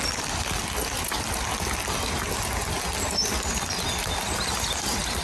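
Steady rain hiss with footsteps on wet ground, about two steps a second, and sharper taps among them.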